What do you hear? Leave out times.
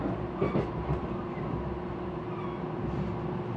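Mugunghwa passenger train heard from inside the carriage while running.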